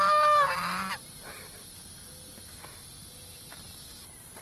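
A white domestic goose gives one loud honk lasting about a second, the pitch held and then dropping, at the start. After it come only a few faint, short calls.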